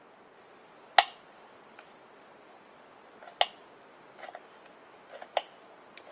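Sharp clicks and taps of food preparation at a camp table: three crisp clicks about two seconds apart, the first the loudest, with softer taps in between.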